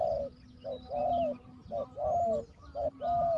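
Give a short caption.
A dove cooing.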